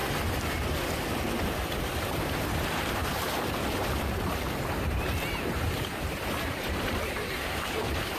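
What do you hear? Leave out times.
Small waves breaking and washing up over wet sand in the shallows, a steady surf wash, with wind buffeting the microphone.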